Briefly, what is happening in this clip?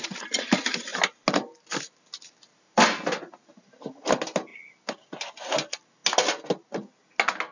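Plastic shrink wrap on sealed hockey card hobby boxes crinkling and crackling in irregular bursts as the boxes are handled and pulled apart, with denser stretches of rustling.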